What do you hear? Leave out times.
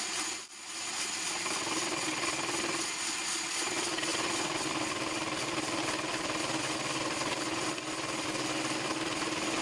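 A few light metallic clicks and taps at the lathe. After a short break, a milling machine runs steadily with a constant hum.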